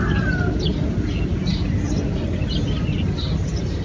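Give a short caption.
Morning birds chirping in short, scattered calls over a steady low city hum.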